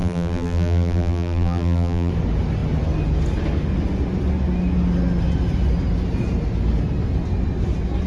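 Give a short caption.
VDL SB200 single-deck bus engine, heard from inside the saloon while the bus is driving: a steady low drone with occasional clicks and rattles.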